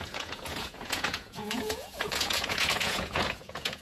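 Rustling and scuffing noises, loudest in the middle, with a short, low call about halfway through.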